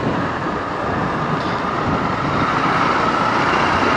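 Riding noise from a moving Bajaj Pulsar NS160 motorcycle among city traffic: engine, wind and surrounding vehicles blend into a steady rush that grows slightly louder toward the end.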